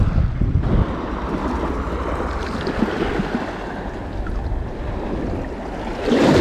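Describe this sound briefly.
Small waves washing in over a pebble beach, with wind on the microphone.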